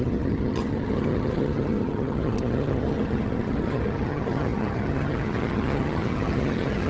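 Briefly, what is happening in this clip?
TVS Victor motorcycle's single-cylinder engine running steadily on the move, with heavy wind rumble on the camera microphone.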